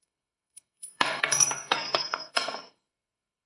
Sound effects > Objects / House appliances
rings falling
Around seven inox steel and silver rings being dropped on a wood table from low height. Variety of sounds of different sharpness and pitch.
drop, falling, metal, metallic, ring, rings, sharp, silver, steel, table